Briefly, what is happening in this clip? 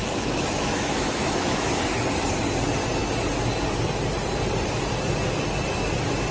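Steady factory machinery noise from a plastic zipper extrusion line running, a constant hum and hiss.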